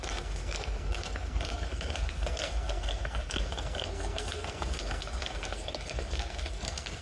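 Draft horses' hooves clip-clopping on pavement as a harnessed hitch walks past pulling a wagon: a quick, irregular run of sharp clops, over a steady low rumble.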